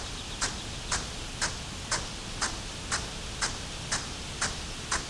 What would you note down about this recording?
field irrigation system ... xlr SASS to Zoom F6 ... a Bauer SR 140 ultra sprinkler to Bauer Rainstart E irrigation system ... SASS on the ground ... the sprinkler system gradually gets pulled back to the unit so it is constantly moving ...